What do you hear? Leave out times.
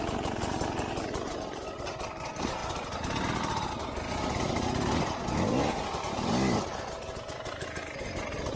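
Sherco 250 dirt bike engine running at low revs, with short, uneven bursts of throttle as the bike climbs and picks its way over rocks on a tight trail.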